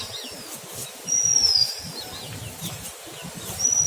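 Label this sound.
bird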